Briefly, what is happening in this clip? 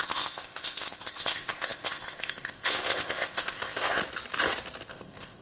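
Foil trading-card pack being torn open and crinkled by hand.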